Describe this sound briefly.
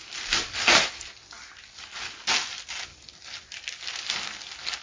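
Plastic poly mailer bag crinkling as it is handled and torn open by hand.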